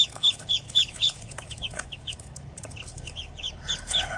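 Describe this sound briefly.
Poultry calling.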